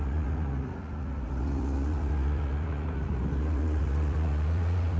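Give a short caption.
Caterpillar D6R XL bulldozer's diesel engine working as the blade pushes soil and brush. The engine note dips and recovers a few times under load.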